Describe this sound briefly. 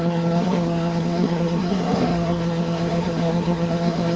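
DJI Phantom 2 quadcopter's motors and propellers humming steadily in flight, heard through the camera mounted on the drone.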